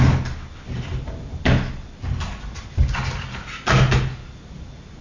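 Plastic housing of a Bang & Olufsen Beolink 7000 remote control knocking and clicking as its battery compartment is pried out by hand: a handful of separate sharp knocks, the loudest about three and a half seconds in.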